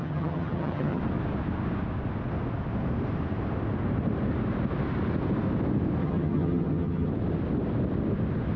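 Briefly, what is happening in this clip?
Car pulling away and accelerating.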